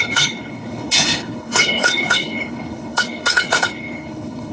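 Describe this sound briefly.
Sharp metal strikes on a steel tractor wheel rim mounted on a lathe, each one ringing on at the same few pitches, coming in quick runs of several strikes with short pauses between.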